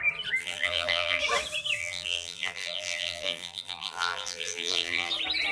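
Several cucak ijo (greater green leafbirds) singing at once, a dense tangle of quick overlapping chirps and whistled phrases with no pause.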